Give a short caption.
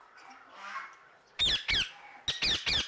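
Male Indian ringneck parrot (rose-ringed parakeet) calling: four bouts of shrill screeches, each a fast run of three or four calls, with faint chirping between the bouts.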